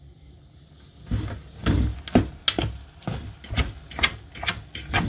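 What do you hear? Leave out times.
A utensil knocking and scraping in a rice cooker's pot as the cooked rice is stirred: a fast run of short clatters.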